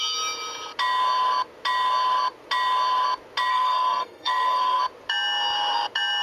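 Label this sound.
locomotive bell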